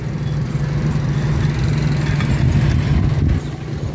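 Steady drone of a 3-inch engine-driven water pump running, pumping flushing water for a manual borewell drill, with a louder swell about two and a half seconds in.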